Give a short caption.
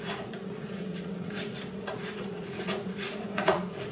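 Metal spoon pressing and scraping crushed biscuit crumb into small heart-shaped tart moulds: irregular light clicks and scrapes.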